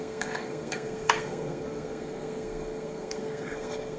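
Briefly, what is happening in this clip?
A few light clicks and taps of a steel spoon against glass bowls while chopped onion and sauce are mixed and sauce is spooned in.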